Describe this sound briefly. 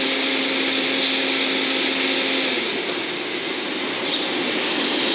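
Container freight train hauled by an EF210 electric locomotive approaching at a distance.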